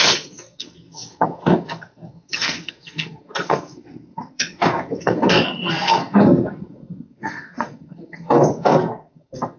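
Irregular knocks, clicks and rustling in a small room, with the loudest knock about eight and a half seconds in.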